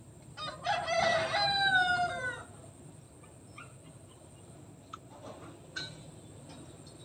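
A rooster crows once, starting about half a second in and lasting about two seconds, its pitch dropping at the end. A few faint clicks follow.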